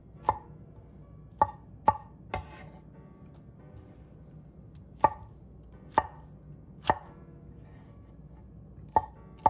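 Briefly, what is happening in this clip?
Chef's knife dicing pineapple on a wooden cutting board.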